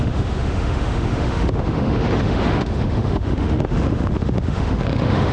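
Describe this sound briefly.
Heavy wind buffeting the microphone on a moving Kawasaki KLR650 motorcycle, with its single-cylinder engine running underneath at a steady pace.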